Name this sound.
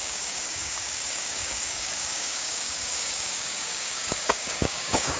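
waterfall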